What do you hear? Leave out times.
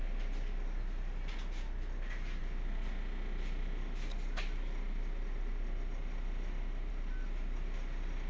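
Heuliez GX 127 city bus's diesel engine idling steadily while the bus stands at a stop, a deep constant rumble.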